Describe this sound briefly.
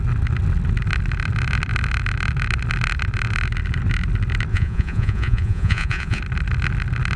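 Wind rushing over a bicycle-mounted camera's microphone as it rides in a pack of road bikes, a steady loud rumble with tyre and road noise.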